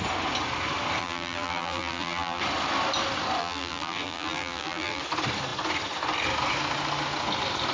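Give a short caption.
Belarus tractor's diesel engine running steadily as the tractor moves.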